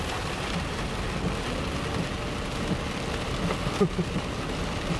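Heavy rain beating on a car, heard from inside: a steady, dense rush, with one short knock about four seconds in.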